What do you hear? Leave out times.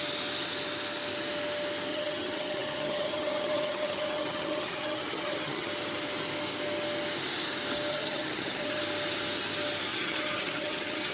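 Electric cold fogger running steadily, its blower hissing as it sprays a fine insecticide mist, with a steady whine through it.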